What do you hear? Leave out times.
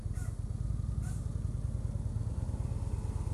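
2014 Indian Chief Vintage's Thunder Stroke 111 V-twin running steadily at low road speed in traffic, its firing pulses heard from the rider's seat.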